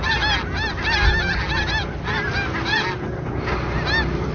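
A flock of snow geese calling: many high, arched honks overlap without a break.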